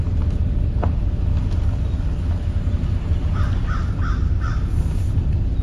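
An animal calling four times in quick succession, short calls about three a second, over a steady low rumble.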